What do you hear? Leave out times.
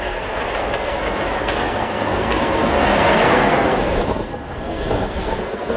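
An EP20 electric locomotive approaches and passes.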